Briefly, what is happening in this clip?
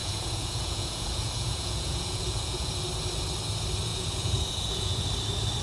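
Water from a garden hose wand running steadily into a plastic spray bottle, filling it.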